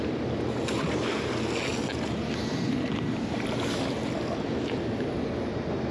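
Steady rushing noise of flowing river water, with a few light clicks about one, two and five seconds in.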